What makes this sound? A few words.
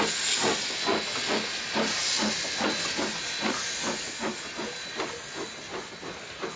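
steam locomotive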